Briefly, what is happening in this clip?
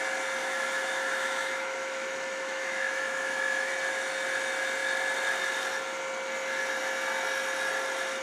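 Wood lathe running with a steady motor whine while a 3/8-inch spindle gouge cuts a slim spindle, tapering a bead.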